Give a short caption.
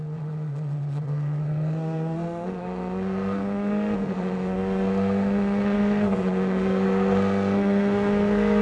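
Formula Three racing car's engine at full throttle, heard onboard. The note climbs steadily in each gear and drops sharply at each gear change, several times over, with short lifts for corners.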